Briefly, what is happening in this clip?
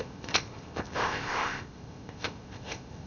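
Hands handling a spiral-bound paper planner on a tabletop: a few sharp clicks and taps.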